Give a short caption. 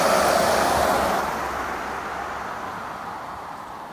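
A car driving past.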